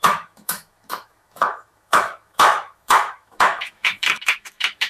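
Kitchen knife chopping cashew nuts on a wooden cutting board: a series of sharp knocks of the blade on the board, about two a second, quickening near the end.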